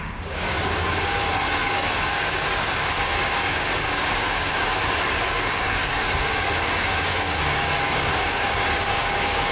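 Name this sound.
hair dryer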